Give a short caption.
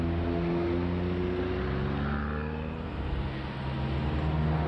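Road traffic with cars and heavy trucks passing. Truck engines climb in pitch, drop back and climb again as they pull away through the gears.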